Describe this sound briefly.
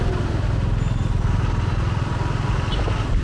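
Road traffic: a steady rumble of passing vehicle engines.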